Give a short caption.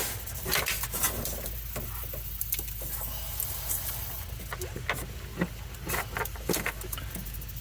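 Scattered clicks and knocks of gloved hands working the new accelerator cable's plastic fitting and the wiring around it.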